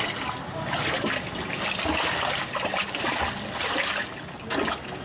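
Thick sewage sludge in a manhole splashing and sloshing as a long rod is worked and plunged into it to clear the drain by hand. The splashes come irregularly, with a sharper one about four and a half seconds in.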